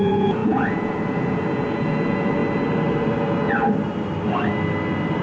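Stepper motors of a Denford VMC1300 CNC milling machine driving rapid axis moves toward the toolchange. A whine rises in pitch about a second in, holds steady for nearly three seconds, then falls away. It rises again and holds near the end. A lower steady hum cuts off after about half a second.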